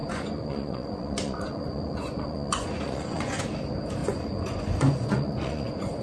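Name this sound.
chip eating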